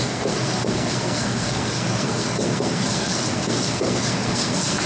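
Dry-erase marker writing on a whiteboard: faint, short squeaking strokes as words are written.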